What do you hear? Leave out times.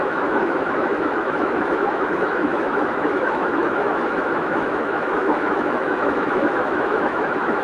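Steady, even background noise with no pitch or rhythm, unchanging throughout.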